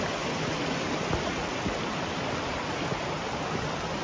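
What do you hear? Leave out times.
A shallow, rocky woodland stream rushing over stones.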